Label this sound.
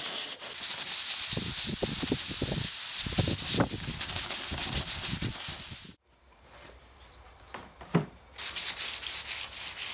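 air blow gun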